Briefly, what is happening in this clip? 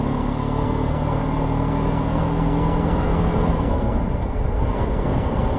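Motorcycle engine pulling up through the gears.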